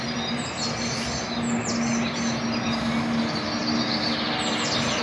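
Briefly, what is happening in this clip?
Songbirds singing outdoors: many short chirps sweeping downward in pitch, repeated throughout, over a steady low hum.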